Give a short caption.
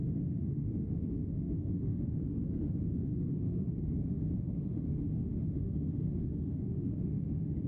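Cabin noise inside a Boeing 737-900 climbing just after takeoff: its CFM56 engines at climb power and the rushing airflow, a loud, steady low rumble with little high-pitched sound in it.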